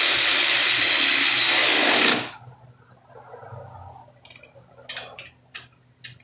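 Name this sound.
power tool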